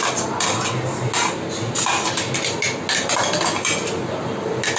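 Spoon clinking and knocking against a bowl in a quick, irregular run of sharp clicks while ginger-garlic-onion paste is scooped into mutton being marinated.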